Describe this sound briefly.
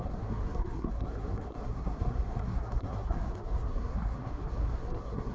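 BMW R1200 GS Adventure's flat-twin engine running at a steady cruise, mixed with wind and road noise.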